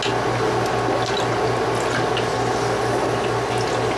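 A person sipping a drink: faint sips and swallows with a few soft clicks, over a low steady hum.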